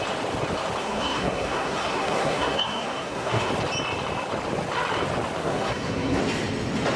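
Steel coil slitting line running: a steady mechanical din from the rollers and rotary slitter knives cutting hot-rolled steel sheet into strips, with short high metallic squeals recurring about every second.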